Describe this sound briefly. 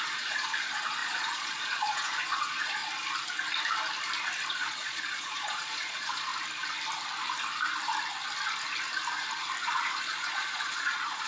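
Steady running, bubbling water with a crackling rush and a faint steady hum underneath.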